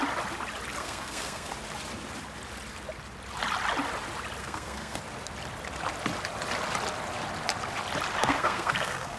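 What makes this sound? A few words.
rowboat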